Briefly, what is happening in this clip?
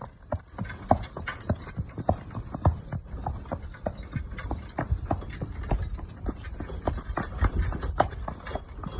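Draft horse's hooves clip-clopping on a concrete drive at a walk.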